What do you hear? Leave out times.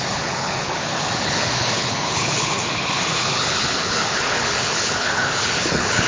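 Military jet engines at taxi power. First an F-15J Eagle's engines with a steady high whine.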